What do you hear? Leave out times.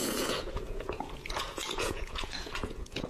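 Close-miked chewing of soft rice with tomato and scrambled egg: wet mouth sounds and lip smacks with many irregular small clicks, going on without a break.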